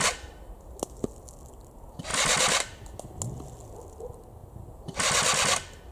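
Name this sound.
airsoft gun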